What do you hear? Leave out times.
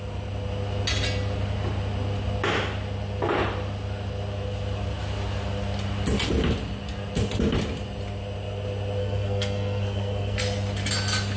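Swing-arm clicker press for cutting leather running with a steady hum, with sharp knocks at irregular intervals as the head is swung and pressed down on the cutting die.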